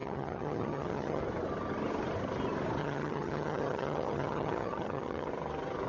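Helicopter hovering just above a helipad: steady rotor and engine noise with a thin, high, steady whine over it.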